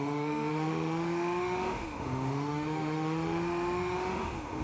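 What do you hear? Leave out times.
Chainsaw engine running hard.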